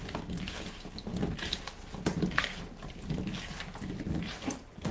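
Hands tossing oiled raw potato chunks in a plastic bowl: irregular soft knocks and wet squishing as the pieces tumble against each other and the bowl.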